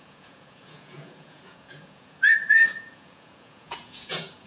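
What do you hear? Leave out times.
Indian ringneck parakeet calling.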